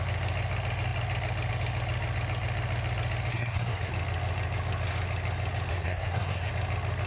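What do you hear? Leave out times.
A sand-suction dredge boat's engine runs steadily and loudly, with slurry of sand and water rushing from the dredge's discharge pipe. The engine's low tone shifts abruptly a few times.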